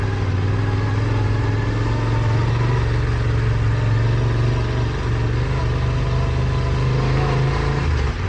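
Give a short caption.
Yamaha Ténéré 700 parallel-twin motorcycle engine running under way, its pitch rising and falling with the throttle.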